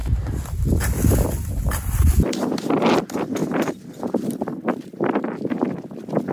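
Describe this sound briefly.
Small hand pick chopping and scraping into dry clay soil.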